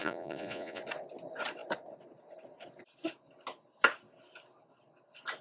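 Fingers rubbing and pressing self-adhesive LED strip down onto a light fixture's reflector: a dense scraping rub for about two seconds, then scattered light taps and clicks.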